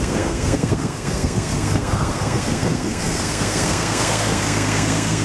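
Wind buffeting the microphone and the rush of churning wake water behind a motorboat under way, with the boat's engine giving a steady low drone underneath that becomes stronger after about three and a half seconds.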